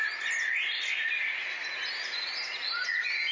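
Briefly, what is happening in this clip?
A dense, steady chorus of many small birds chirping and calling over one another in short, quick notes.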